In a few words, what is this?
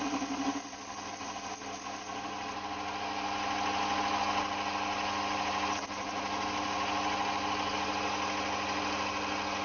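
lathe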